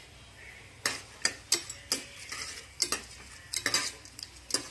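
A metal slotted ladle stirs whole spices and cashews frying in ghee and oil in an aluminium pressure cooker, clinking and scraping against the pot about a dozen times at an uneven pace. A faint sizzle runs underneath. This is the tempering stage, where the spices are roasted until fragrant.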